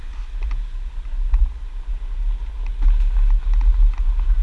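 Heavy wind rumble on the microphone of a bike ridden fast, with scattered clicks and rattles from the tyres and frame running over boardwalk planks and then gravel. It gets a little louder about three seconds in.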